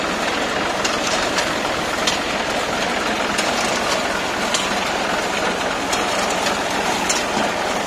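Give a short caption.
Tractor-mounted reaper cutting standing wheat: the tractor engine running steadily under the reaper's dense mechanical clatter, with many sharp ticks and rattles from the cutter bar and conveyor.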